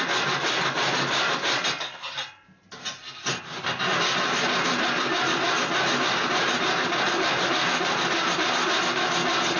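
Hand saw cutting through a thin aluminium dome panel, rapid back-and-forth strokes dragged with light pressure. It stops about two seconds in and starts again about a second later.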